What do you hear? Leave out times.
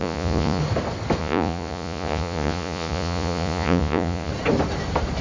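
Narrow-gauge steam train running.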